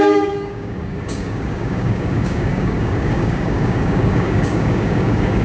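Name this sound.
locomotive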